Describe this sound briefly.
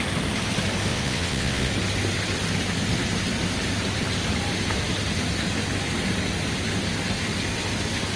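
Steady rain falling on the garden, an even hiss with no breaks.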